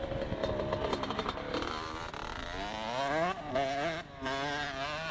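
Two-stroke engine of a green Kawasaki motocross bike revving hard as it rides past close by and accelerates up a slope. Its pitch climbs from about two seconds in, then holds high and wavers with the throttle.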